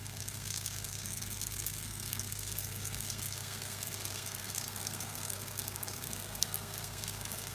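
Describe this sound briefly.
Hot oil sizzling and crackling around a batch of lumpia shanghai (beef spring rolls) just put in to deep-fry in a pot.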